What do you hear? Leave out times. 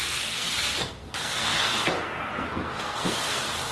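Cloth rag rubbing across a tung-oiled concrete countertop, wiping off the excess oil in long strokes, with short breaks between strokes.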